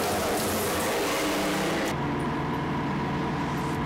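Hydraulic press running loudly, a dense mechanical noise. About halfway through it changes abruptly, as at an edit, to a steadier hum with a few held tones.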